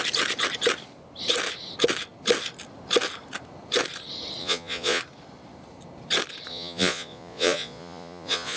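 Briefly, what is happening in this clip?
Ferro rod scraped hard along the small sharpening choil of an Old Timer Copperhead 2147OT folding knife's steel blade to throw sparks onto wood shavings.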